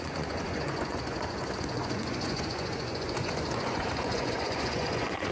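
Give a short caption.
Large-scale live-steam model tank locomotive and its coaches running along the track, with wheels clicking over the rails.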